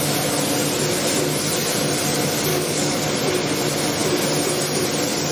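Spray-painting workshop machinery running steadily: a low hum with an even hiss over it.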